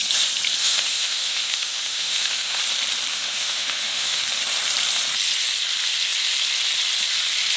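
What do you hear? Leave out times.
Eel fish pieces being mixed by hand with salt and turmeric in a clay pot, with a few soft knocks.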